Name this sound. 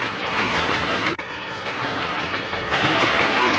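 textile machinery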